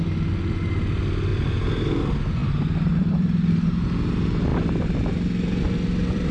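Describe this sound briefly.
Motorcycle engine running at a steady pitch under way, with wind and road noise throughout.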